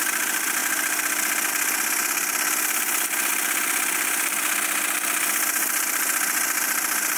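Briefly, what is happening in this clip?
An engine running steadily at an even speed, with a constant hum and no change in pitch.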